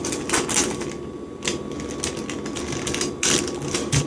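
Kite paper being handled and pressed flat on a wooden tabletop: scattered sharp crinkles and clicks of the paper, with a couple of louder taps near the end.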